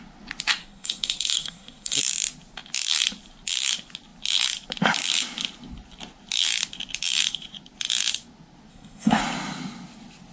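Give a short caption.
Drag clicker of a Daiwa Laguna LT 1000 spinning reel ratcheting in about a dozen short runs of clicks as the spool is twisted by hand against the drag. The refitted clicker is working again.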